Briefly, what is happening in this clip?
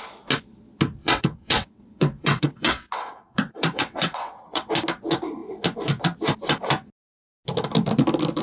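Small metal magnetic balls clicking and clacking as rows and squares of them snap together and onto stacked layers. Sharp single clicks alternate with several stretches of rapid clattering.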